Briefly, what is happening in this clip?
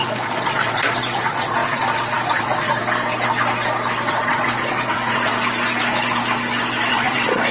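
Aquarium water trickling and splashing steadily, as from a filter's outflow into the tank, with a steady low hum underneath and a few brief louder splashes.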